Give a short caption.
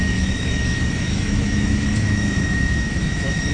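Jet aircraft engine running, a steady high whine over a low rumble.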